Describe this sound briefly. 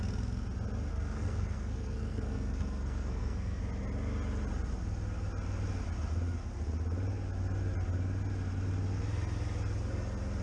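Can-Am ATV engine running steadily under way on a trail, its note rising and falling slightly with the throttle.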